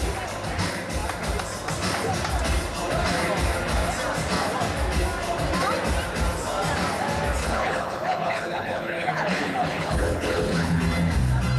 Mun Mueang Rd, Tambon Si Phum, Amphoe Mueang Chiang Mai, Chang Wat Chiang Mai, Thailand - Muay Thai fights
Muay Thai fights in Chieng Mai Boxing Stadium part one - first fight
จังหวัดเชียงใหม่, ประเทศไทย, 7 January 2017, ~20:00